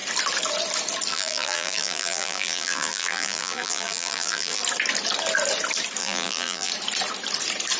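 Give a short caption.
Small cement tabletop waterfall fountain running: water trickles down its stepped tiers and splashes into a pebble-lined basin. The flow is steady, with many small drips and splashes.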